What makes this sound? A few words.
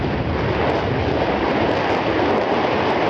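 jet engine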